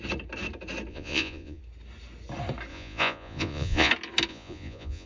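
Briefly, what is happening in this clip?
Braided water supply hoses and hands rubbing, scraping and knocking against a plywood sink cabinet and its pipe fittings, with many irregular clicks and scrapes.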